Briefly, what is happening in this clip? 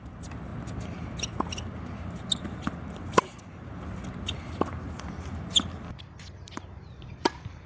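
Tennis rally on a hard court.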